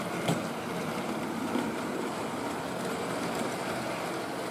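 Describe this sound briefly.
OO gauge model train, a Hornby Lord Nelson class locomotive hauling a rake of wagons, running steadily on the layout's track: a continuous whirr and rumble of motor and wheels. A few sharp clicks come along the way.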